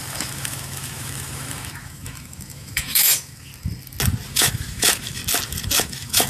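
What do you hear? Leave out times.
Whole fish sizzling and crackling faintly on a wire grill over a charcoal stove, with the scrape of metal tongs as they are turned.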